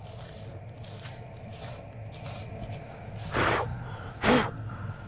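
Dry wheat straw rustling in short strokes as a hand parts the stubble to search for grain lost behind the combine. The strokes grow louder about two-thirds of the way in, three times about a second apart, over the steady low hum of an engine.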